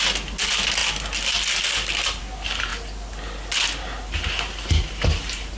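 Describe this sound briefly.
Aluminium foil lining a baking tray crinkling and rustling in short, irregular bursts as raw marinated chicken pieces are laid onto it, with a few sharp clicks.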